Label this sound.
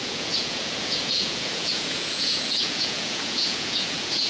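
bird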